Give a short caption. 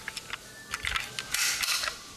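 Die-cast metal toy cars being handled: a run of sharp clicks and clatters as a door is worked and the cars knock together.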